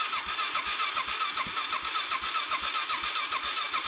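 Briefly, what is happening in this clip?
Dirt bike's electric starter cranking the engine in a rapid, even chug without it catching, an engine that has not been started in a while.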